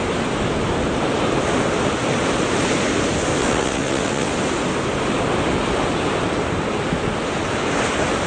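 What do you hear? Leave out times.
Small waves lapping and washing up a sandy beach.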